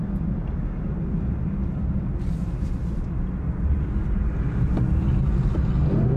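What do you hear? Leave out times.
Steady low engine and road drone heard inside a car driving in freeway traffic.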